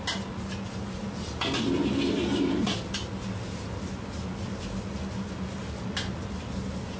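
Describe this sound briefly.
Metal wok spatula scraping and knocking against a wok while stir-frying rice and egg, in several louder scraping passes with sharp clinks in between. Under it runs a steady low rumble from the wok stove.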